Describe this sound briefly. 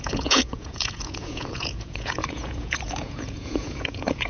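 Close-up eating sounds: a man biting, gnawing and chewing a piece of chicken from green curry, with irregular sharp smacks and clicks of the mouth throughout.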